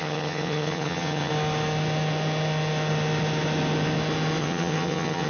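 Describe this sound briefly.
Radio-controlled model airplane's motor and propeller running steadily, heard from on board the plane.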